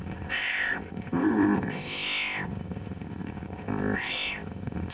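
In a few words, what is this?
farm animals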